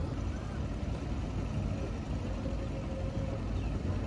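A steady low rumble, like an engine running nearby, unchanging throughout.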